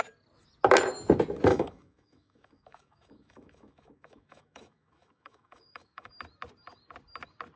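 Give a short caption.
Metal clicks, clinks and knocks as a Stihl MS 261 C chainsaw is taken apart by hand: the bar nuts are undone with the combination wrench, the side cover comes off and the chain is worked off the guide bar.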